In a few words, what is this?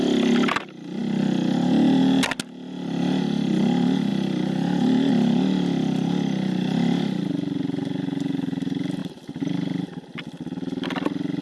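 dirt bike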